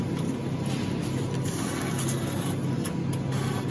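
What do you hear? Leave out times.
Steady low hum of supermarket background machinery.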